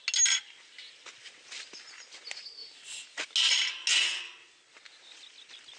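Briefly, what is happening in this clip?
Galvanised metal gate being worked by hand.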